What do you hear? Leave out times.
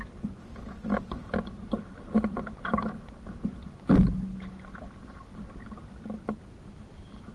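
Canoe paddling: a wooden paddle dipping and dripping.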